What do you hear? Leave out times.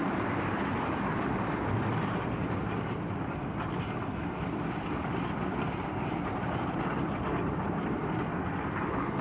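Ride-on miniature replica train rolling along its track, heard from a riding car: a steady rumble and rattle of wheels on the rails.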